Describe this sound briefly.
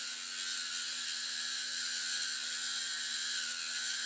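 Dremel rotary tool with a sanding drum running steadily, its hum joined by a loud gritty hiss as it grinds down a small metal cotter pin.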